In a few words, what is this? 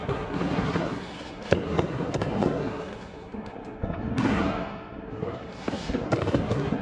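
fireworks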